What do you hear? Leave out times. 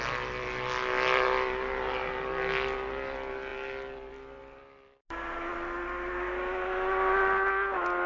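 Racing motorcycle engine held at high revs, its pitch climbing slowly.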